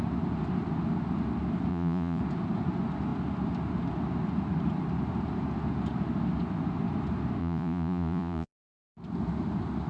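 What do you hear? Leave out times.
Steady low rumble and rush of an airliner cabin in flight: jet engine and airflow noise.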